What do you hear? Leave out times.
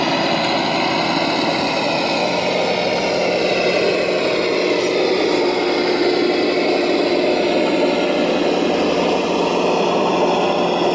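RC model tractor (MB trac 1800) running steadily as it hauls a loaded trailer over soil, an even engine-like hum.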